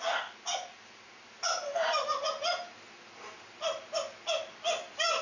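African grey parrot calling in short bursts: two brief calls, a longer run of sounds about one and a half seconds in, then a string of quick calls about three a second and a longer call near the end.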